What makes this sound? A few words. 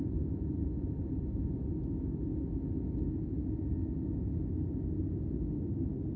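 jet engine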